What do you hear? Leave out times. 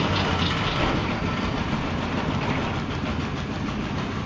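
Hitachi ZX870 high-reach demolition excavator's diesel engine running under load with a steady low drone, over a continuous rumbling, crunching noise of concrete silo walls being broken and debris coming down.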